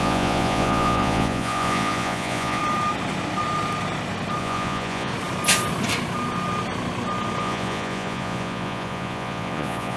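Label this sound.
backup alarm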